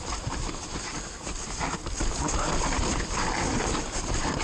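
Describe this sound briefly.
2018 Orbea Rallon 29er enduro mountain bike riding fast down a rough, muddy trail: tyres on mud, roots and rock.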